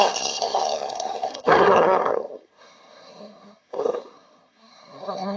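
Heavy snoring from a sleeper whose tongue nearly blocks the airway, so that breathing barely gets through: a long harsh snore, then a louder one about one and a half seconds in, followed by weaker strained breaths. It is the dangerous stage of obstructive snoring, with the airway narrowed and apnea setting in.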